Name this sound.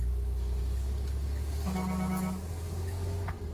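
vehicle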